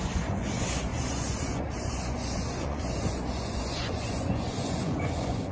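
Push broom brushing over a freshly laid roofing membrane to bed it into the adhesive, mixed with paint rollers on poles spreading water-based bonding adhesive over the plywood roof deck. The rubbing is steady.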